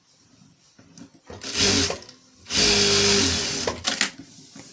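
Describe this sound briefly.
Electric sewing machine stitching a seam in two short runs.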